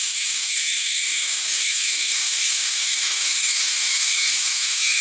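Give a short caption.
Air-operated motorcycle lift table venting air in a loud, steady hiss as it lowers the motorcycle. The hiss starts abruptly.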